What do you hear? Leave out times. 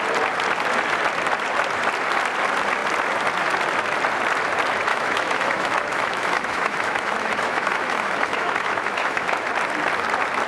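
Theatre audience applauding steadily, a dense, even clapping that holds at one level throughout.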